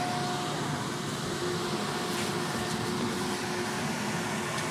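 Gondola lift machinery running steadily as the cabin moves through the station: a constant mechanical hum with faint steady whining tones and a few light clicks.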